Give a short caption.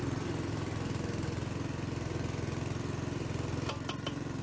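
Engine-driven sugarcane juice crusher running steadily as cane sticks are fed through its rollers.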